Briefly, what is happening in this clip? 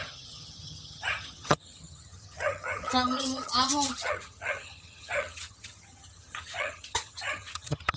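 A dog barking again and again in short barks.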